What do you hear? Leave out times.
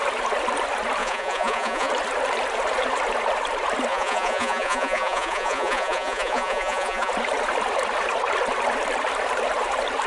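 Fast-flowing river rushing steadily over rocks and rapids.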